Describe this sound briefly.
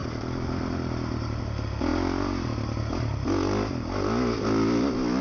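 Honda motocross bike's engine under hard racing throttle, its pitch climbing and dropping over and over as the throttle is opened and shut and gears change.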